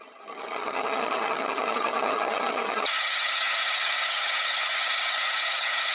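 Milling machine's spindle drive starts running about half a second in, a steady gear whine with several tones, while the cutter takes a slow facing pass on a spinning Getinax workpiece. In the middle the footage plays at triple speed, so the whine jumps much higher in pitch before dropping back.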